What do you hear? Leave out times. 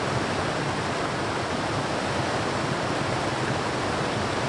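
Water of a multi-tiered cascading waterfall rushing and splashing over rock ledges, a steady even rush.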